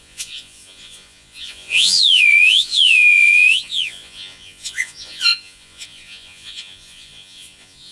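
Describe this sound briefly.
Indian ringneck parakeet giving three short bouts of loud, high, looping whistled calls, each a quick run of rising-and-falling notes.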